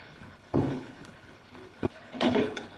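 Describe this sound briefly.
Metal spatula knocking and scraping against a granite-coated pan as pieces of chicken are turned over, a handful of irregular clacks.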